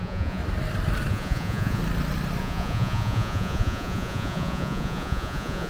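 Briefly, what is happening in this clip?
City street traffic: motorcycle and scooter engines and cars running and passing, a steady low rumble.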